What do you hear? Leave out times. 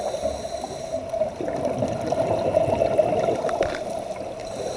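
Scuba diver breathing through a regulator, heard underwater.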